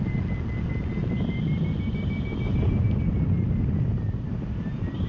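Wind rushing over the microphone of a hang glider in flight, the loudest sound throughout. Over it a flight variometer beeps in quick succession, its pitch drifting up and down and rising highest twice, as it signals the glider climbing in lift.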